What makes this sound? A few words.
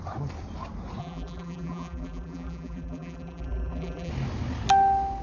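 fishing magnet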